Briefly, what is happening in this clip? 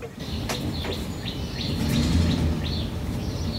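Small birds chirping in quick, repeated short high notes over a low wind rumble on the microphone.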